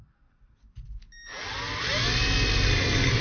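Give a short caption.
Milwaukee cordless drill drilling a seat-mount bolt hole through a pickup cab floor.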